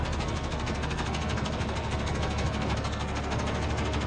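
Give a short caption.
Tractor diesel engine running steadily under load, heard from inside the cab, with a fast, even firing beat and a strong low rumble.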